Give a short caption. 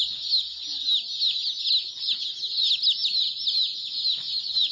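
A large flock of young chicks peeping all at once: a dense, steady chorus of high, short chirps, many falling in pitch, overlapping without a break.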